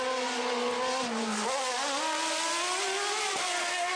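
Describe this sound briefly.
Suzuki-engined Fiat 126 slalom prototype racing through a cone slalom, its engine revving up and dropping back over and over as it accelerates and slows between the cones.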